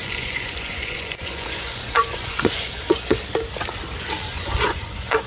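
A ladle stirs a thick, wet chicken and spice mixture in a clay pot. From about one and a half seconds in there are several sharp, irregular knocks as the ladle strikes the pot.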